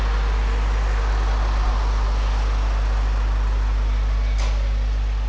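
A steady low rumbling drone with an even hiss over it, beginning to fade out near the end.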